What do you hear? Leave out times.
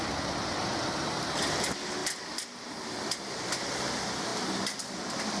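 Heritage tram and street traffic: a steady low motor hum and rumble.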